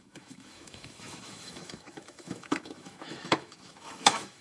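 Hands working the wiring connector of a car's ignition module: light rustling and handling noise, with three sharp plastic clicks, the last the loudest.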